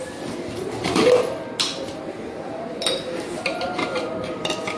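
A few light clinks and knocks of steel kitchenware being handled, the loudest about a second in.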